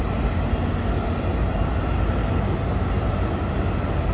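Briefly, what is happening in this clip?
The Hanseatic Inspiration's ship's horn sounding two long blasts as a salute.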